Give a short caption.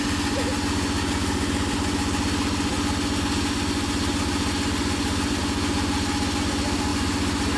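Large sawmill band saw running steadily while teak timber is ripped into planks, its drive humming at a constant pitch.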